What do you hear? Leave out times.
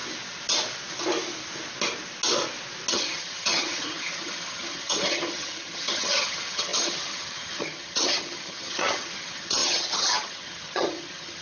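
Metal spatula scraping and knocking against a wok as Chinese kale and minced pork are stir-fried, over a steady sizzle.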